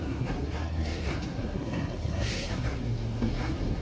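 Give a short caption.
Volvo B7RLE city bus's diesel engine running.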